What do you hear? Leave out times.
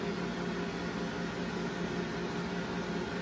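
Nova 5 hand dryer, sensor-started, blowing steadily: an even rush of air over a steady motor hum.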